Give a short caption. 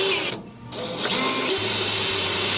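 DeWalt cordless drill boring holes through car-body steel, run in several bursts with short stops.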